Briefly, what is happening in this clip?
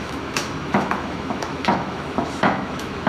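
Scattered single hand claps from a few small children, dying out at irregular intervals after a round of applause.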